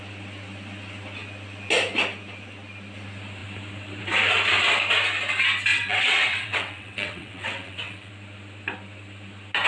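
Stainless steel plates and dishes clattering against each other as they are pulled from a kitchen drawer, a run of sharp clinks and knocks about four and a half seconds in, with single knocks before and after. A steady low hum runs underneath.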